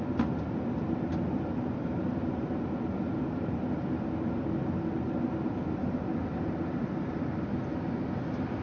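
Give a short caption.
Steady drone of an airliner cabin in flight: engine hum and rushing air.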